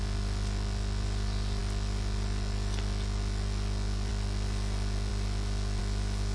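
Steady electrical mains hum with a low buzz and hiss, picked up by the recording setup.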